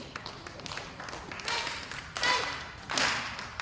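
Scattered handclaps from a small audience, with a few short shouts about halfway through and near the end.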